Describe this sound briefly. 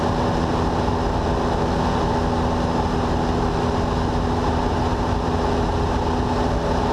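Single-engine Cessna's piston engine and propeller running steadily in flight, heard loud inside the cabin as an even drone with a constant pitch.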